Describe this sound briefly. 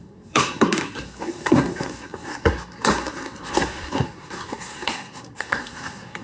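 Hands handling a small white cardboard product box.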